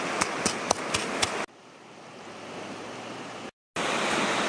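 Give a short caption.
Steady rush of a fast-flowing river, which drops away and returns abruptly several times.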